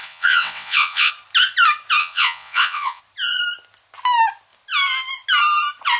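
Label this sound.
mouth squeak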